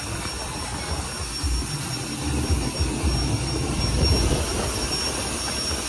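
Low rumble of a passenger boat under way, with wind gusting on the microphone.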